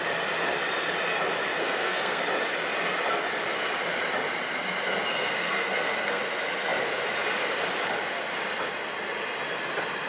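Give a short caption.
Freight train of loaded two-tier car-carrier wagons rolling past at steady speed, a continuous dense wheel-on-rail noise with a faint high squeal from the wheels.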